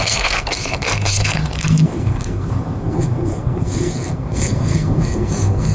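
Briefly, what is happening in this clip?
Scissors cutting through folded tracing paper.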